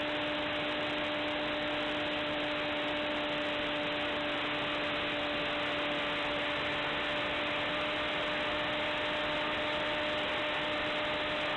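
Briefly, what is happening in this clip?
RC airplane's motor and propeller running at a steady throttle, heard up close from the plane's onboard camera as an unchanging drone over dense rushing air.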